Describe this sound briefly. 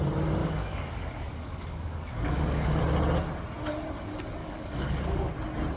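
Dakar-style rally-raid truck's diesel engine running hard as the truck drives along the stage and passes close by, the engine note swelling several times as it accelerates.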